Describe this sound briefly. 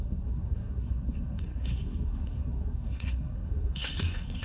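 Light plastic clicks and taps from handling a small toy RC helicopter and its red plastic canopy shell.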